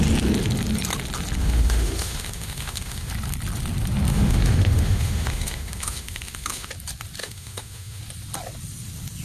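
Dried coloured crackers sizzling and crackling in hot oil in an aluminium wok as they puff up, with many sharp pops. A low rumble sits under the first half.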